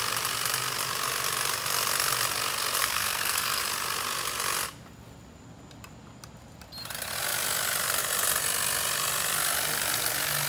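Handheld electric hedge trimmer running as it cuts shrubs, with a steady blade noise. It stops for about two seconds partway through, then starts again.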